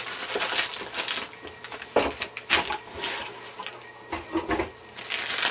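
Plastic anti-static bag crinkling as it is handled, in irregular sharp crackles.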